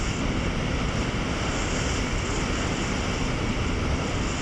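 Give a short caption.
Jet ski running at speed: a steady engine drone mixed with rushing water from the wake and wind buffeting the microphone.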